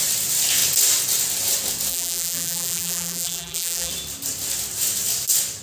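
Metallic foil gift wrap crinkling and rustling as it is pulled apart by hand, with three louder, sharper rips about a second in, near the middle and toward the end.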